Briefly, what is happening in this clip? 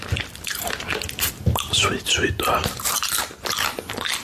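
Close-up crunching of plantain chips being bitten and chewed, a quick, irregular run of sharp crunches.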